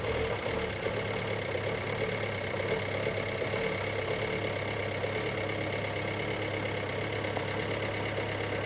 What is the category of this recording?
Sound effects > Vehicles